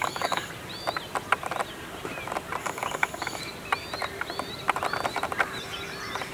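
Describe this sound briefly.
Birds calling.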